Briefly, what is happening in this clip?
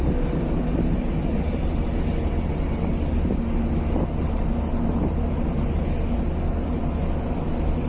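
Steady road noise inside a moving car's cabin at motorway speed: tyre and engine rumble.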